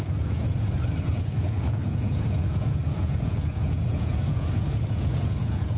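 Late-1950s Chevrolet pickup's engine running at low speed with a loud, deep exhaust rumble as it creeps past.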